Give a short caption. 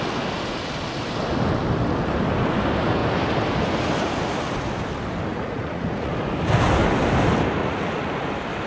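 Sea waves breaking and washing up and back on a stony shingle beach, swelling and fading in surges.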